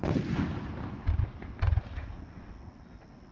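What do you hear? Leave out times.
Aerial firework shells bursting overhead one after another: about a dozen sharp booms, each trailing off in a long rolling rumble.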